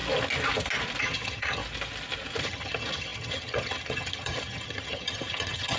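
Sardines frying in hot oil in a pan, a steady sizzle as they crisp, with repeated clinks and scrapes of a metal spatula turning them against the pan.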